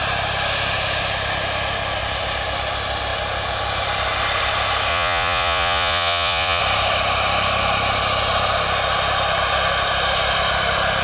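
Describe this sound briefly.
The two Rolls-Royce BR710 turbofan engines of a Bombardier Global Express business jet running at taxi power, a steady jet whine and hiss with a high tone, as the jet rolls slowly past.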